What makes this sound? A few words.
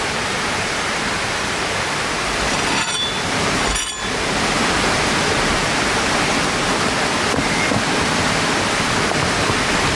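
flowing water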